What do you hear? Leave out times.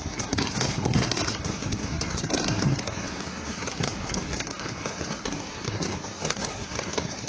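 Bicycle rattling and clattering as it rides over cobblestone paving.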